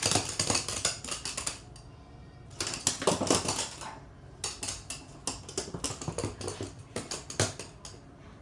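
A toy poodle's claws clicking and scrabbling on a hard wood-look floor as it pounces on and worries a stuffed toy, in four bursts of quick clatter with short pauses between.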